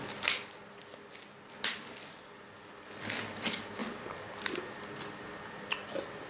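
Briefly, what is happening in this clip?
Irregular clicks, taps and short crackly rustles of a phone being handled with its lens covered, close to its microphone.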